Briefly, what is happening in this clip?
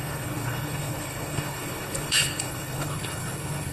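Metal spoon clinking against a glass bowl while scooping coffee syrup.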